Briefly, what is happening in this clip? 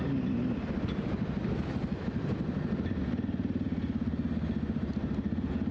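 Motorcycle engine running steadily at road speed, with heavy wind noise over the microphone.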